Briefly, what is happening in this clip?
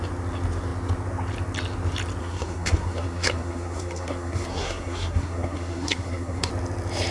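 Close-miked chewing and mouth sounds of a person eating rice with stir-fried water spinach and omelette by hand: many small wet clicks and light crunches over a steady low hum.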